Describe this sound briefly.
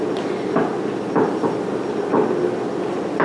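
Knocks and clicks of a plastic jerky gun tube being handled and packed with balls of ground venison.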